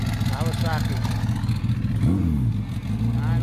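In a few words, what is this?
motorcycle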